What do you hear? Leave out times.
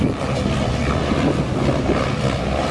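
Several Gaui radio-controlled helicopters flying aerobatics low over the field: a steady whir of spinning rotor blades and motors.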